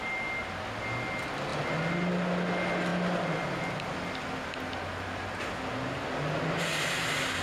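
Stationary E501 series electric train humming at the platform, its low machinery drone stepping between two pitches, with a sudden hiss of compressed air being vented about six and a half seconds in.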